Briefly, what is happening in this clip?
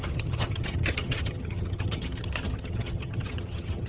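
Thin polythene sheet crinkling in quick, irregular clicks as oiled hands peel soft paratha dough off it, over a steady low hum.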